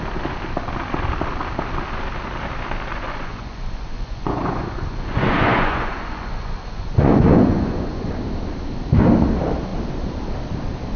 The sounds of my neighborhood the night prior to Independence Day with a lot of people shooting off fireworks.